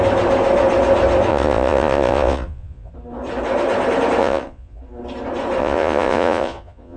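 Singer electric sewing machine stitching fabric, its motor and needle running in a steady hum. It runs unbroken for about three seconds, then goes in shorter runs with three brief stops, picking up speed again after each one.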